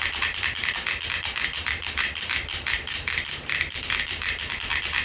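Trigger-feed soldering iron's trigger and ratchet solder feed clicking rapidly and evenly as the trigger is pumped over and over, the feed gears advancing the solder wire toward the tip.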